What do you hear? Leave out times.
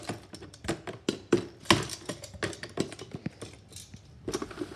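Small plastic toys being handled: irregular clattering knocks and rattles of miniature plastic wheelie bins and a plastic tub, with paper rustling.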